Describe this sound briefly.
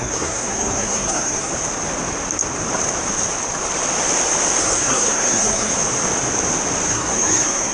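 Sea surf washing against shoreline rocks, with wind on the microphone.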